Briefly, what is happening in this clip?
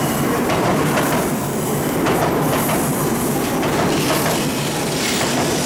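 A Tokaido Shinkansen train rolling slowly past at close range, its wheels clicking over rail joints and points, with steady rolling noise.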